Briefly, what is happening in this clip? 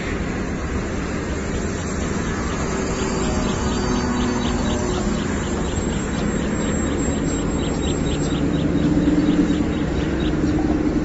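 Electric motor and propeller of a 3D-printed radio-controlled model plane flying at a distance.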